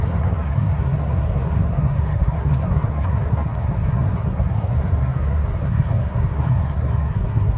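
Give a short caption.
Cessna 172's four-cylinder piston engine and propeller idling steadily, heard from inside the cockpit during the landing rollout.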